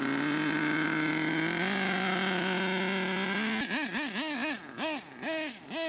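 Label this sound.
nitro RC engine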